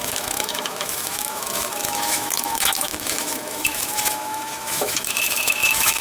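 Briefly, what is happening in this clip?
A few light clicks and taps of exhaust parts being fitted by hand.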